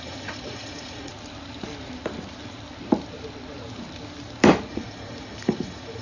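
Pieces of karaage chicken frying in hot oil in a small aluminium mess tin, with a faint steady sizzle. Several sharp knocks cut through it, the loudest about four and a half seconds in.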